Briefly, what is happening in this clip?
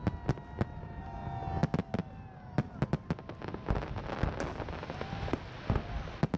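Fireworks going off in a dense, continuous barrage: many sharp bangs in quick succession over steady crackling.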